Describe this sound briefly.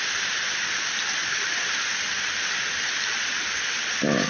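Steady rain falling on the forest canopy and ground, an even hiss.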